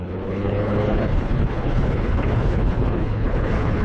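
Triumph Street Triple 765 RS inline-three engine accelerating, its note rising over the first second. After a sudden change it gives way to a steady rush of wind and engine noise at road speed.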